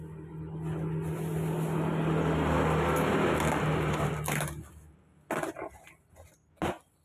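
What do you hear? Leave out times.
Bubble wrap and a cardboard box being handled and torn open: scattered sharp crackles and snaps.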